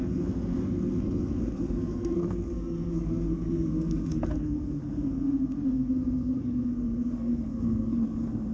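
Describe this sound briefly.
Engine of a small motor vehicle being ridden, its note rising as it pulls away, holding steady while cruising.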